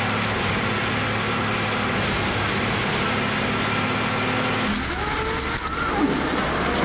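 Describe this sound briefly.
Case tractor's diesel engine running steadily under load while powering a bale processor that shreds and blows out straw bedding.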